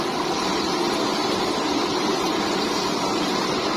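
Hot cooking oil in a wide wok sizzling steadily, bubbling around floating bits of the chicken's flour coating: the oil is at frying heat.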